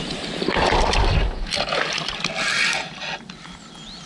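A small perch splashing at the water's surface as it is reeled in and lifted out on a spinning rod, with a few sharp clicks in the first two seconds.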